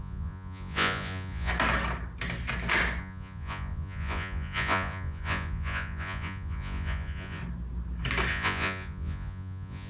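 Paintbrush dragging across paper in short scraping strokes, with a few sharper knocks, over a steady low hum.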